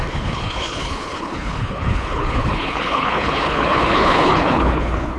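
A small hatchback car driving past on the road: its tyre and engine noise builds to a peak about four seconds in, then fades away.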